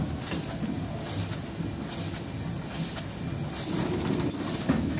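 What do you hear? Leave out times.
PE separator enveloping machine for lead-acid battery plates running: a steady mechanical hum with frequent clicks and clacks from its moving parts, a few of them louder.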